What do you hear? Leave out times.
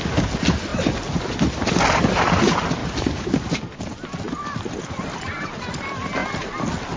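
Horses galloping, hooves clattering in quick, irregular beats, with a horse whinnying and voices calling out.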